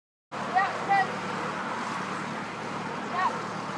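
After a brief silent gap, a steady engine hum with a rushing noise over it comes in about half a second in, and a few short chirps sound over it.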